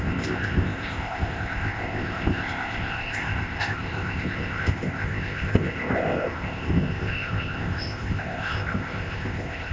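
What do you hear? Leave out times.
Tokyo Metro Hibiya Line subway train running on open surface track, heard from inside the front car: a steady rumble of wheels on rail with occasional sharp clicks and a faint wheel squeal on the curves.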